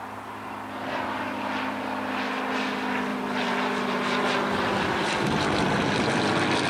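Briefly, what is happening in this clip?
Single-engine Cessna light aircraft on landing approach, its piston engine and propeller droning as it flies low overhead.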